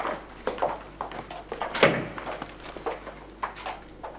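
Footsteps of shoes on a hard corridor floor, about three or four irregular knocks a second, with one louder thump about two seconds in.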